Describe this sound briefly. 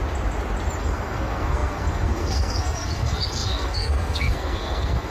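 Small garden birds chirping in short, scattered high calls, busiest through the first two-thirds and sparser later, over a steady low background rumble.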